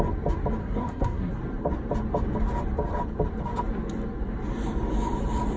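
Marker pen writing on paper: a quick run of short, faint strokes as letters are written, with softer, longer strokes near the end.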